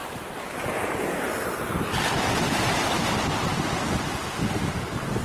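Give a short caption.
Surf washing onto a sandy beach, mixed with wind rumbling on the microphone.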